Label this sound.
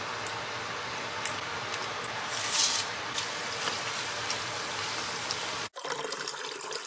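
frying oil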